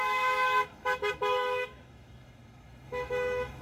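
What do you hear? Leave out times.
Car horns of passing off-road vehicles honking: one long blast.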